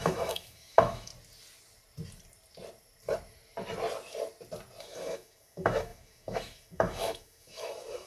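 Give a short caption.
Wooden spoon stirring thick tomato-and-chilli sauce in a frying pan, scraping and knocking against the pan with irregular taps.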